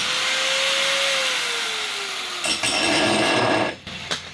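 Angle grinder cutting through metal, running loud and steady, easing off with a falling whine, then biting in again until it stops about three and a half seconds in, followed by a few sharp clicks.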